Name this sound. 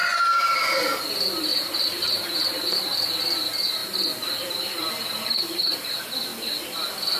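insect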